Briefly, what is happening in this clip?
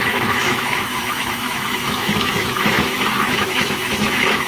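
Handheld stick blender running steadily in a small pitcher of cold process soap batter, its motor whirring as it churns and mixes the coloured batter.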